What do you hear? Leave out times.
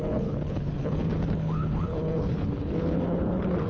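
Yamaha MT-09's three-cylinder engine running under way, its revs rising and falling, with wind rushing over the microphone.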